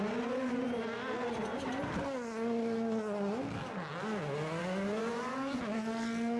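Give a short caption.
Rally car engines driven hard, the revs rising and falling sharply again and again through gear changes and lifts, with some tyre squeal.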